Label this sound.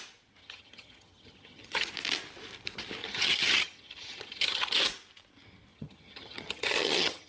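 walking boot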